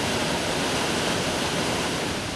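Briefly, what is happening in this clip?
Rushing water.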